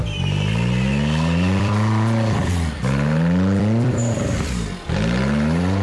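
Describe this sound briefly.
Off-road 4x4 competition buggy's engine revved hard over and over.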